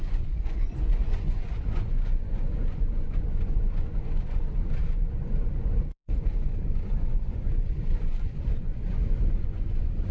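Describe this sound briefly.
A car driving, heard from inside the cabin: steady low road and engine rumble.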